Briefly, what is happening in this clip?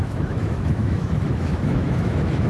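Wind buffeting an outdoor microphone: a steady low rumble with a faint hiss above it.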